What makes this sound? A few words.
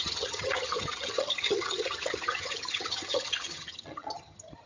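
pouring water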